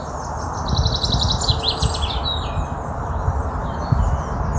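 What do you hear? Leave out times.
Small birds chirping and twittering.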